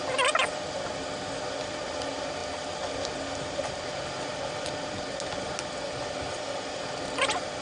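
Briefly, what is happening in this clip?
Rubber tires of a small robot car kit squeaking as they are pressed onto the plastic shafts of the yellow DC gear motors. There are a few short squeaks.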